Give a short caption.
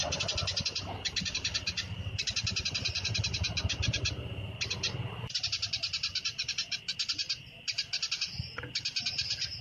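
A songbird's rapid, high-pitched chattering trill, repeated in long runs with brief breaks, over a steady high tone.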